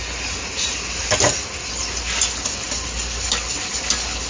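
Metal tongs clatter twice against a stainless steel frying pan about a second in, then a wire whisk stirs and ticks around a small saucepan of white liquid, over a light sizzle from the frying pan.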